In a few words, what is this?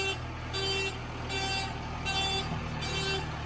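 backhoe loader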